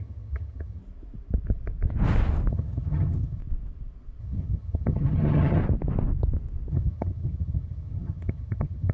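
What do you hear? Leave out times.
Handling noise on a handheld phone's microphone.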